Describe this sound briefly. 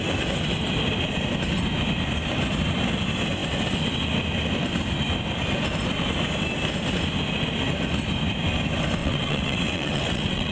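Freight train of articulated intermodal well cars rolling past at close range: a steady, unbroken rush of steel wheels on rail.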